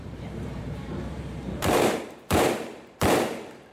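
Three gunshots about two-thirds of a second apart, starting a little before halfway, each with a short fading echo.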